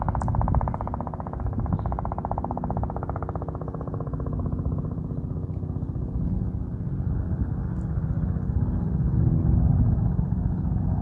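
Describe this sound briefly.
Distant helicopter in flight, its engine and rotors making a steady drone with a low rumble.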